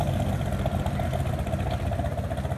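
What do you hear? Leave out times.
Dodge Viper GTS's V10 engine pulling away.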